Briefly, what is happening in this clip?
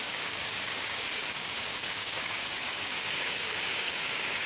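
Steady rain falling into standing water, with many separate drop ticks over a constant hiss.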